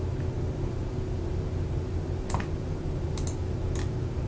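A few sharp clicks of a computer mouse, starting about halfway through, over a steady low hum.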